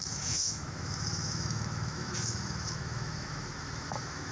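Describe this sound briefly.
Dry toor dal (split pigeon peas) poured from a plastic tub into a steel bowl.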